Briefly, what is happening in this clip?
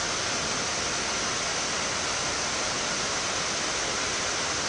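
Steady rushing noise on a Boeing 787-8 flight deck in the climb after takeoff: air flowing past the airframe and the air conditioning, with a faint high steady whine.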